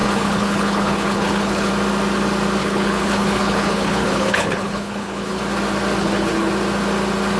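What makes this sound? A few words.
backhoe engine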